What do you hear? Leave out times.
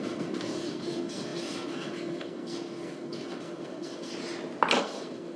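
Pens scratching on paper notepads as answers are written, over a steady low hum.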